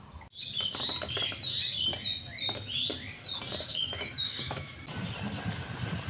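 A bird chirping over and over in short falling calls, with a few sharp clinks. About four and a half seconds in, this gives way to the steady sizzle of dumplings frying in hot oil in an aluminium wok.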